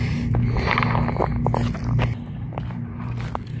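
Footsteps on gritty asphalt and gravel: a handful of short crunching steps, mostly in the first couple of seconds, over a faint steady low hum.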